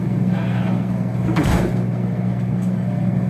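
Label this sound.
shop lights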